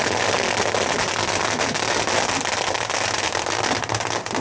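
A long string of firecrackers going off in a dense, continuous crackle, thinning into more separate pops near the end.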